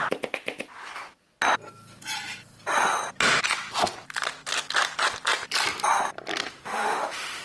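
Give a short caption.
Close-up food-prep sounds: a fast run of clicks, clinks, knocks and wet squelches as ground meat is kneaded by hand in a glass bowl, glass bowls are handled and an egg is cracked.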